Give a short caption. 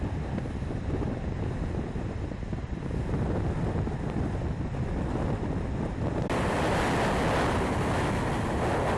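Strong wind buffeting the microphone, a loud continuous rumbling rush of noise.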